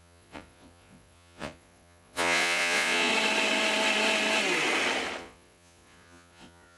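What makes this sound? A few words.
mixer grinder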